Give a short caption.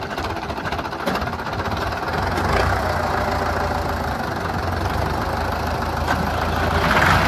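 Diesel engines of a Belarus 510 and a Massey Ferguson 375 tractor idling.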